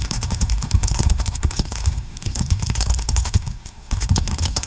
computer keyboard typing
writer, keystroke, key, type, hacking, laptop, business, computer, office, typing, keys, clicking, keyboard